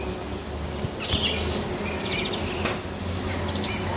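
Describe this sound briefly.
Many bumblebees buzzing together in a flowering shrub: a steady, faint, low hum.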